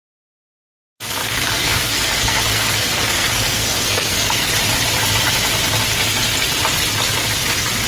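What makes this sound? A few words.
frying pan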